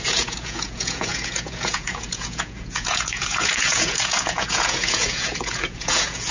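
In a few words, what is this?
tissue paper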